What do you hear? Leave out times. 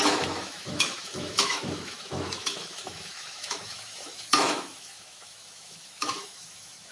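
Perforated metal slotted spoon (jhara) clicking and scraping irregularly against an aluminium kadhai while ladling hot oil over a puri deep-frying, with the oil sizzling faintly.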